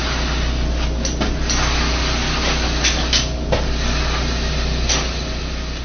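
An aluminium folding walker being pushed and set down step by step, giving a few scattered light knocks and clicks over a steady low room hum. The sound fades out near the end.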